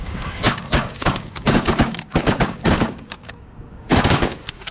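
Several shotguns firing at geese flying over decoys, a rapid, overlapping volley of a dozen or more blasts over about three seconds. A second cluster of shots follows about four seconds in.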